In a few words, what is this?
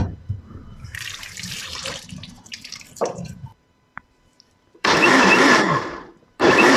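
blender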